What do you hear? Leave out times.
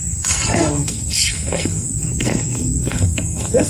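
Footsteps on a dirt campsite with a steady, high cricket chorus behind them.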